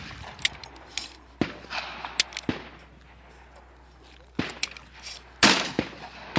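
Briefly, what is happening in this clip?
Gunshots at a shooting range: about five loud reports at uneven intervals, each trailing a short echo. Between them come lighter clicks and clatter of shotgun shells being handled in a plastic ammo box.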